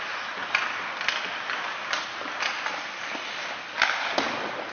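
Ice hockey play: skate blades scraping on the ice, with sharp clacks of sticks and puck, the loudest a bang a little over three and a half seconds in.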